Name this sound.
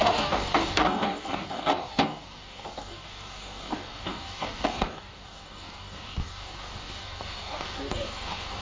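aircraft engine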